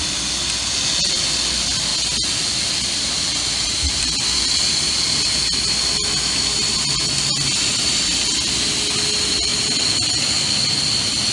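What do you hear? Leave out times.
Z-scale model trains running on the layout.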